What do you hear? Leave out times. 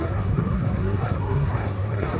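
Soaked rice poured and pushed by hand from a steel bowl into a pot of chicken broth, with faint soft splashes and scrapes, over a steady low rumble.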